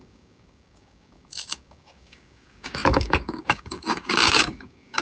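Handling noises from metal tweezers working small feathers on a cardboard board: a brief scrape, then a run of sharp clicks and clinks with a short rustle in the second half.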